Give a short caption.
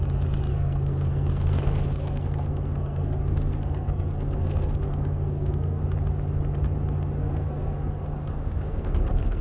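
Truck driving along a road, heard from inside the cab: a steady engine drone with tyre and road rumble.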